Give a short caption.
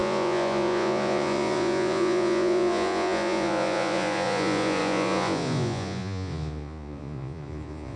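Chevrolet Silverado heavy-duty pickup's engine at full throttle pulling a weight sled.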